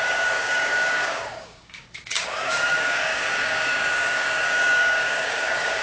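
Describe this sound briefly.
Craft embossing heat gun running with a steady blowing hiss and a high fan whine while it melts gold embossing powder.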